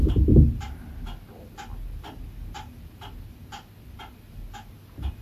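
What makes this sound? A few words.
clock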